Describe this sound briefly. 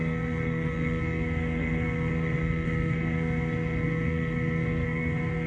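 Cabin noise of an Airbus A321-231 climbing after takeoff: the IAE V2500 turbofans' steady drone and the rush of air past the fuselage, with several tones held unchanged throughout.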